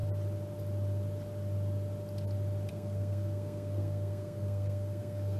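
A steady low electrical hum that swells and fades evenly, with a thin steady tone above it. A few faint clicks of a metal spoon against a glass baking dish come through as the food is stirred.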